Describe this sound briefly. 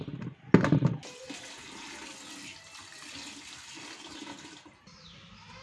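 Water from an outdoor tap running into a plastic bucket.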